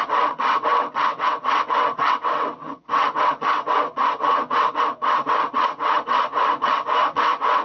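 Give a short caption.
Fret saw cutting fret slots in a wooden guitar fingerboard through a metal fret-slotting miter box: rapid, even back-and-forth strokes, with two short breaks.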